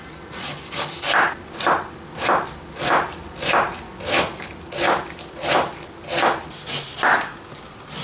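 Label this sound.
knife chopping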